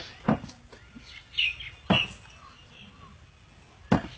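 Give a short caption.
A scattered series of sharp knocks and clicks, about eight in all, most of them single and a few in quick succession, with faint high chirps between them.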